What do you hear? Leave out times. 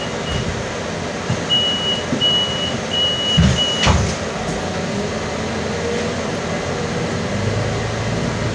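Door-closing warning of a Solaris Urbino 18 articulated city bus.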